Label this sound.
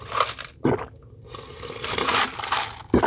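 drinking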